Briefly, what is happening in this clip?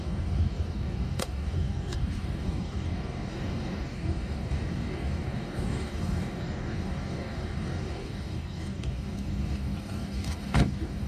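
2001 Toyota Avalon's 3.0 V6 idling with a low, steady rumble; the engine has a slight misfire.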